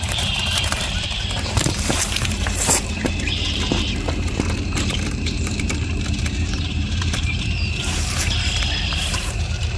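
Radio-controlled Traxxas TRX4 K10 crawler truck climbing over rocks, with a few sharp knocks and clatter about one and a half to two and a half seconds in.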